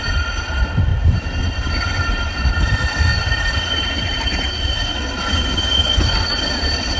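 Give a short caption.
Siemens Avanto tram-train running on rail, its wheels squealing with several steady high tones over a continuous low rumble.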